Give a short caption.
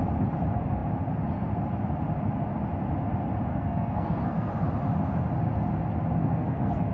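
Steady road and engine noise inside a moving car's cabin.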